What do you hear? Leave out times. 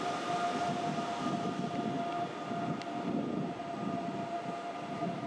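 A DB electric locomotive-hauled regional train moving past along the platform: steady rolling rumble with an electric whine of several steady tones.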